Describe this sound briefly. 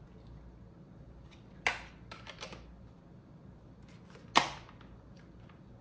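Hard plastic clicks and knocks as a cordless handheld vacuum's filter and clear dust cup are handled and fitted back onto the motor body.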